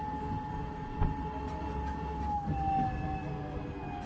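Sabino Canyon crawler tram driving, its drivetrain giving a steady whine over a low rumble, with one knock a little past a second in. Near the end the whine slides down in pitch as the tram slows toward its stop.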